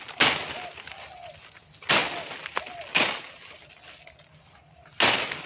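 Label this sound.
machete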